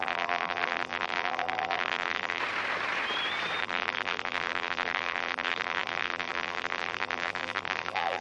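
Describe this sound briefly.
Studio audience applauding steadily, with short whistles and calls scattered through it.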